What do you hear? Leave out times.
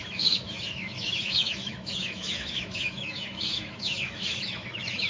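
A flock of common mynas calling: a continuous chatter of many overlapping harsh squawks and chirps.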